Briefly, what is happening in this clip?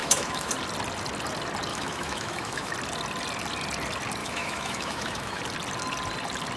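A front-loading washing machine running, a steady low hum under water churning in the drum.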